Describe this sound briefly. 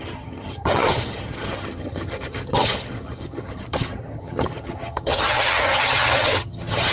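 Dry sand and crumbled sand lumps sifting and pouring through fingers into a bucket of loose sand: a series of gritty hissing pours with small clicks of lumps landing.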